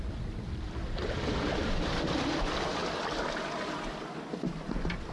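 Sea water washing and lapping with wind on the microphone, swelling from about a second in; a couple of light knocks near the end.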